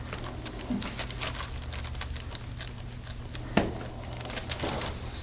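Chiropractor's elbow working into a man's upper back: faint skin-and-cloth rubbing and crinkling with scattered small clicks, and one sharp click about three and a half seconds in.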